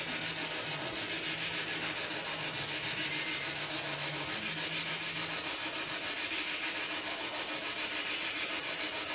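Steady hiss with a faint low hum that stops about five and a half seconds in.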